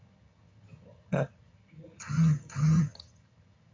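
A man's voice: a short 'hein?' about a second in, then two short hummed 'mm' sounds, each rising and falling in pitch, with near silence between them.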